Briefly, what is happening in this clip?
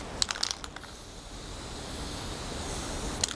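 Aerosol spray-paint can hissing onto asphalt in several long sprays with short pauses between them, and brief runs of sharp clicking in the pauses.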